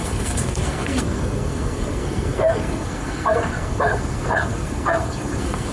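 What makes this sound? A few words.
dog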